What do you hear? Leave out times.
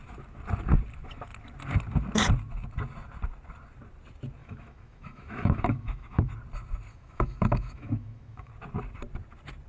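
River otter tugging at a trail camera at close range, picked up by the camera's own microphone: irregular knocks, bumps and scrapes as its muzzle and body push against the camera housing.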